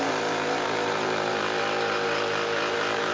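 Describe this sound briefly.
Two Milwaukee M12 12-volt impact drivers, the regular M12 and the hydraulic M12 Surge, each driving an 8-inch Timberlock screw into a hardwood log, one after the other. The first run is a loud, dense hammering clatter.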